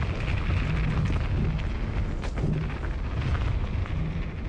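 Loud wind buffeting and rumble on a GoPro Hero 9's microphone, mounted on a mountain biker's helmet on an extension arm, mixed with the bike rattling over the trail during a fast descent.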